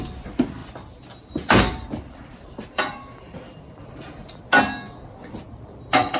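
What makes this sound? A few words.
door and pipe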